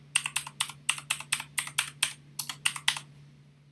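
Computer keyboard being typed on: a quick, even run of about a dozen key presses over some three seconds, entering a 12-digit serial number.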